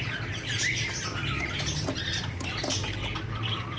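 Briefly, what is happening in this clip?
Cockatiels in a nest box chirping rapidly and continuously in short, high notes.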